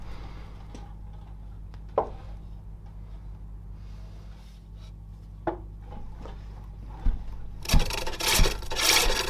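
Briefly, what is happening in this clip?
Spring-pole lathe turning a jacaranda plate: the turning tool shaves the spinning wood in even, repeated cutting strokes, one with each treadle downstroke.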